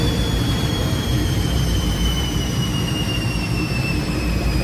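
Bauknecht top-loading washing machine standing on a rubber anti-vibration mat, its drum spinning down: a steady rumble with a motor whine that falls slowly in pitch as the drum slows at the end of a spin.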